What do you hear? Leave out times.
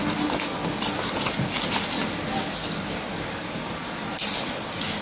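Stiff paper being folded and creased by hand on a tabletop.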